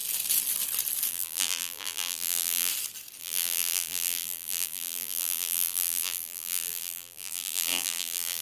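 Thin plastic bag crinkling as hands fold back and smooth its sides around a heap of dry grey clay lumps, the lumps shifting inside. It comes in bursts of a second or two with short lulls and stops suddenly at the end.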